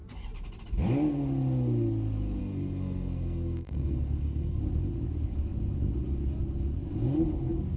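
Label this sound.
car engine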